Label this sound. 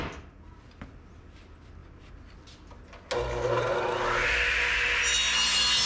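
radial arm saw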